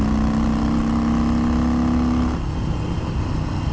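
Harley-Davidson Sportster 48's 1200 cc air-cooled V-twin heard from the saddle, pulling steadily under throttle on the road after a quick upshift right at the start. About two and a half seconds in, the throttle closes and the even engine note gives way to an uneven off-throttle rumble.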